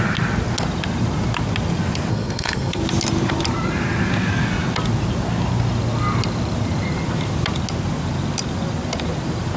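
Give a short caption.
Handling noise from a handheld zoomed-in camera: irregular sharp clicks and ticks scattered through, over a low steady hum.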